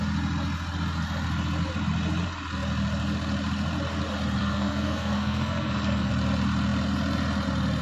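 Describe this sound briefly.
Sonalika DI-50 RX diesel tractor engine running steadily under load as it pulls a rotary tiller through the soil. The sound grows slowly louder as the tractor comes closer.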